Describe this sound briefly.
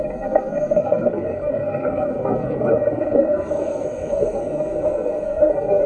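Underwater sound of scuba diving recorded from inside a camera housing: a steady low rumble of water and bubbles.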